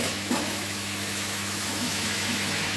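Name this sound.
hiss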